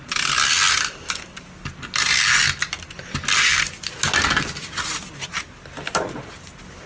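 Snail adhesive tape runner drawn across cardstock in three short rasping strokes, followed by a few light clicks and taps as the paper layers are handled.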